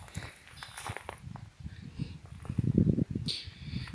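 Footsteps on mown grass with soft rustling and handling knocks, getting louder in the last second or so.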